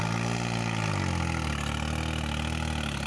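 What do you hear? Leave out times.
New Holland 3600-2 tractor's three-cylinder diesel engine running steadily under load while it pulls a seven-tine cultivator through dry soil.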